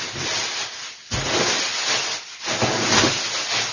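Bubble wrap and plastic bag packing rustling and crinkling as it is handled and pulled out of a box, in several bursts.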